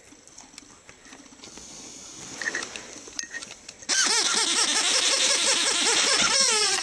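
Dog's squeaky toy squeaking rapidly and continuously, short rising-and-falling squeals one after another, starting suddenly about halfway through.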